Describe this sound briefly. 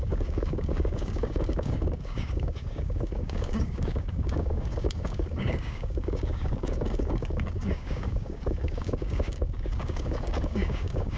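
Mountain bike, a Norco Range, ridden fast down a dirt trail and heard through a GoPro. Wind rumbles on the microphone while the tyres rip through loose dirt, and the chain, frame and suspension rattle and clatter over roots and rocks.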